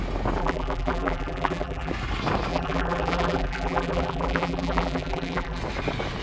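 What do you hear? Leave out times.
Low, steady boat-engine rumble with wind noise on the microphone and the wash of water.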